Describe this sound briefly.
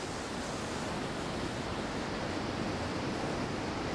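Loud, steady rush of falling water from a large waterfall and white water pouring between boulders, with no let-up.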